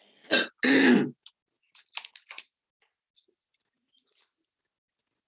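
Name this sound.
cough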